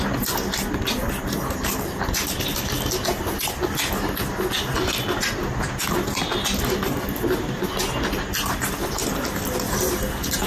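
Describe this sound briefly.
Close-miked eating sounds of chicken biryani eaten by hand: wet chewing and lip smacking with many sharp mouth clicks, and a hand squishing and scooping the rice.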